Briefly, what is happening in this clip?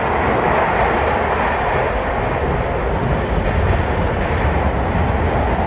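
MARTA heavy-rail car running at speed, heard from inside the car: a steady rumble of wheels and motors, with faint regular clicks of the wheels over rail joints.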